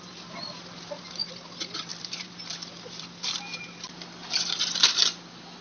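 Aluminium foil crinkling and rustling, with light clicks of metal cookware, as the foil covering is peeled off a flan mold in a steamer. The rustling comes in short bursts and is loudest a little before the end.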